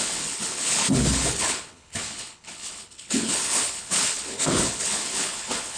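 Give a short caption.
Rummaging inside a large cardboard box of packaged goods: irregular rustling of packaging and cardboard, broken by a few dull knocks.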